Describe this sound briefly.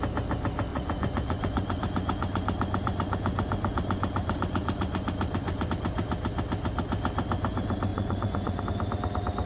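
Indesit IWB washing machine spinning at speed: a steady motor whine over a low hum, with a fast, continuous rattling clatter from the drum and cabinet.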